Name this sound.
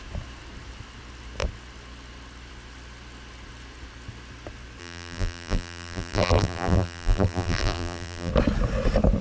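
head magnifier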